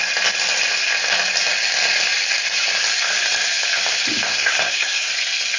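Curry leaves and whole spices (cinnamon, bay leaf) sizzling steadily in hot coconut oil in an open pressure cooker pot, the tempering stage of a gravy.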